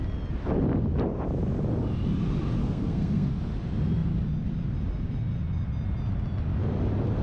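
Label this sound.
wind noise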